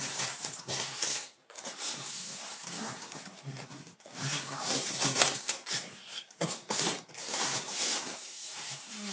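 Cardboard box and plastic packing rubbing, scraping and rustling in irregular bursts as a boxed oven air fryer is tugged out of it.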